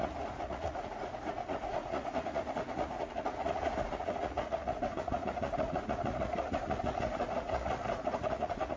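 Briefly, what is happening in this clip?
Fingertips scratching rapidly through long hair close to the microphone.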